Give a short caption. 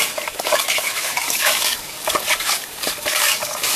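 Hands rubbing and turning a whole raw chicken with garlic, shallots and herbs in a metal bowl: irregular rubbing and clicking, with pieces knocking against the bowl.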